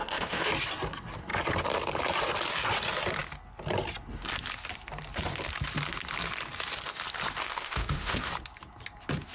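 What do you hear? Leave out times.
A cardboard retail box of Panini Mosaic football cards being handled and torn open.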